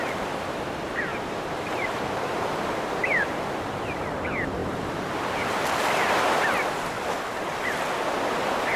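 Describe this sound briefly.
Small waves washing up a sandy beach.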